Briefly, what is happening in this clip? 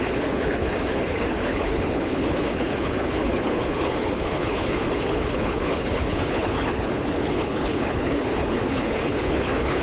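Freight cars rolling steadily past: a continuous, even rumble and clickety-clack of steel wheels on rail from a long mixed train of boxcars, flatcars and tank cars.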